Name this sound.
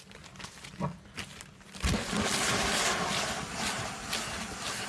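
iron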